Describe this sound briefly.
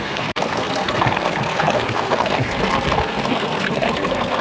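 Shallow creek water running and trickling over rocks, heard close up, with water flowing around a hand held in the current.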